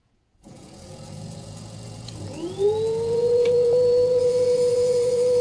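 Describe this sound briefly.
A workshop machine's electric motor starting up: a low rumble.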